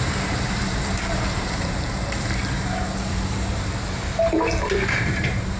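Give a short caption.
Water sprinkled from a copper tumbler onto cluster beans frying in a steel pan, over a faint steady sizzle, with a few light metal clinks.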